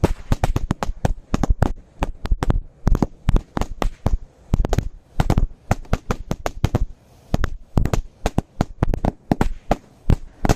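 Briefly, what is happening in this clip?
A 100-shot firecracker belt (a string of firecrackers) going off.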